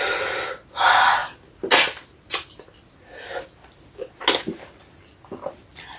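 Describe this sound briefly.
Close-up mouth sounds of someone eating fufu by hand.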